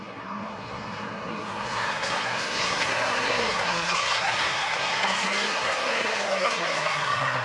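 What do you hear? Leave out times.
Drift cars sliding through corners: engines revving hard, their pitch rising and falling again and again as the drivers work the throttle, over a continuous screech of spinning, sliding tyres.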